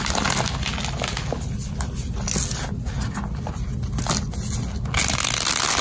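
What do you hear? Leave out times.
Pressed gym chalk reforms being crushed and crumbled by hand into powder: irregular crunching and crackling with soft powdery rustles, over a steady low hum.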